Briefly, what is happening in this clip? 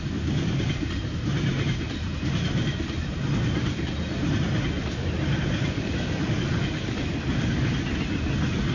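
A train rolling past at close range: a continuous heavy rumble of railcars with the clickety-clack of wheels over the rails.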